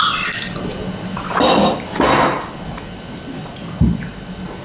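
A person chewing a mouthful of pancit canton instant noodles, with a few short, noisy mouth sounds; the two loudest come close together about halfway through.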